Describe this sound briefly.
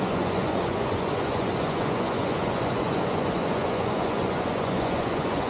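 A steady, unbroken rushing noise that holds the same level throughout, with no distinct strikes or tones.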